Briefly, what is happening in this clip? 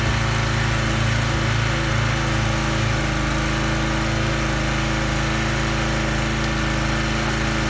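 Huskee gas-powered log splitter's small engine running steadily.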